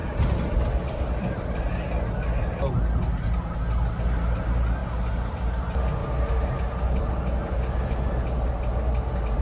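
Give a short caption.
Cabin noise of a Volvo B11R double-decker coach at highway speed: the six-cylinder diesel engine and the road make a steady low drone, with a few fainter steady tones above it.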